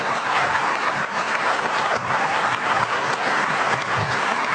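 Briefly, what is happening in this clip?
Many people in a parliamentary chamber applauding, a dense steady clapping with no speech over it.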